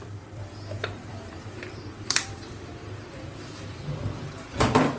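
Handling noises at a kitchen counter: a few light clicks and taps, then a louder knock about five seconds in, over a low steady hum.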